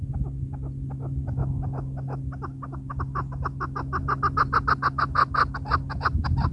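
Chukar partridge giving its rally call: a run of short clucking notes that start slow and sparse, speed up and grow louder, then stop abruptly about six and a half seconds in.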